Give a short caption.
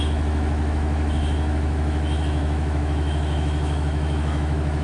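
Passenger coaches of a diesel intercity train rolling past close by: a steady low rumble and rattle of the cars on the rails.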